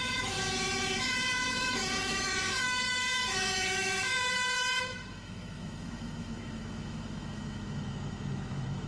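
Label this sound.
fire engine siren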